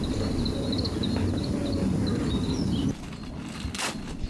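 Small birds chirping in short repeated calls over a low outdoor rumble. About three seconds in, the background drops away and two short sharp clicks follow near the end.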